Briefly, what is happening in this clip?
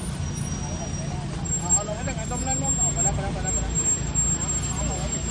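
A vehicle's engine running steadily at walking pace, a constant low hum heard from inside the cabin.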